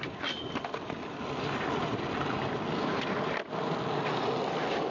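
Skateboard wheels rolling steadily over smooth concrete, with a few sharp clicks and knocks from the board in the first second.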